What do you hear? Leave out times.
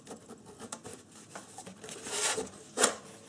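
Tools working on the metal casing of a disk-array storage unit during disassembly: scattered clicks, knocks and scrapes.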